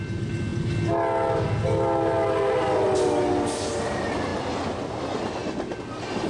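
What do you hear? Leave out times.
Amtrak Southwest Chief's lead GE P42DC diesel locomotive sounding its horn in two long blasts.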